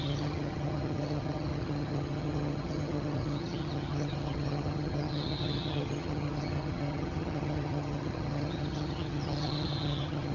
Zeppelinstraße, Bitterfeld-Wolfen, Deutschland - Heraeus factory
In the midst of a huge factory for glass fiber, Heraeus, distant machine hums and humans mingle. Binaural mix from an ambisonic recording with a Sennheiser Ambeo
19 May 2022, 08:48